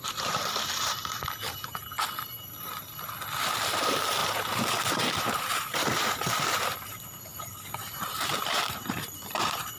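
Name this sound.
footsteps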